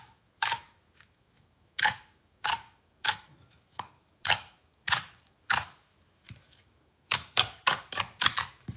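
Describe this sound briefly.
Glossy metallic slime being pressed and kneaded by hand, with trapped air popping in sharp clicks.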